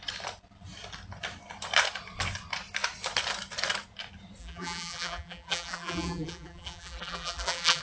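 Hard plastic toy dinosaur parts clicking and knocking as they are handled and pressed together on its clear gear-filled body: a run of irregular light clicks.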